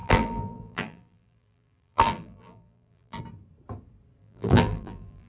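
Hammer blows on a steel square-tube body mount beam, knocking the cut beam loose from the car's floor. There are about eight separate strikes, irregularly spaced, and several ring briefly with a metallic tone.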